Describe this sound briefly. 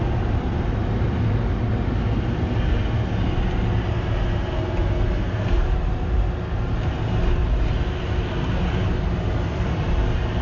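Heavy diesel engine running steadily under load, a deep, even rumble.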